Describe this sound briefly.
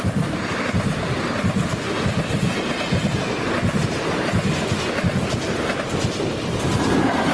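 PKP Intercity electric passenger train passing close by, its wheels clattering over the rail joints.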